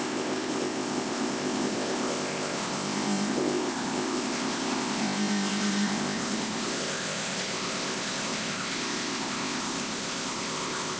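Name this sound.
model helicopter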